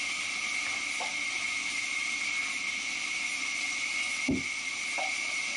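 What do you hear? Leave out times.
Large vertical band saw mill running and sawing through wood: a steady high whine over a constant hiss.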